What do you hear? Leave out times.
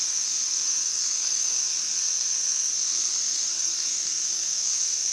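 CNC plasma cutting torch cutting metal plate: the arc gives a loud, steady, high-pitched whine over a hiss.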